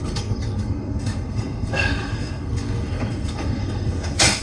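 A steady low hum with scattered faint ticks, then one sharp metal clink near the end as a metal fork knocks against the cooking pot when stirring starts.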